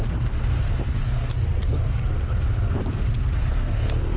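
Wind buffeting the microphone: a loud, steady low rumble with a few faint clicks.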